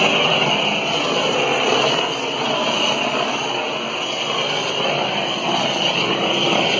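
Handheld gas blowtorch on a small canister burning with a steady hiss as its flame is swept over wet epoxy resin.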